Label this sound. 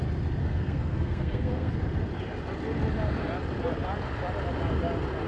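dirt bike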